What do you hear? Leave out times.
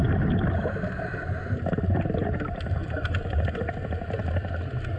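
Scuba diver's breathing through a regulator, heard from an underwater camera.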